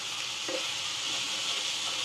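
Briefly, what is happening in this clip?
Chowmein stir-frying in a non-stick wok: a steady frying sizzle while the noodles and vegetables are tossed with a spatula.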